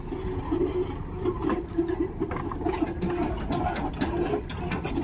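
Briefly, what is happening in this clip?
Tracked excavator's diesel engine running steadily as the machine travels on its steel tracks, with frequent short clanks and knocks throughout.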